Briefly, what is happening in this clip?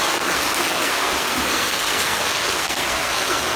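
Steady hiss of falling and running water, with scattered faint drops.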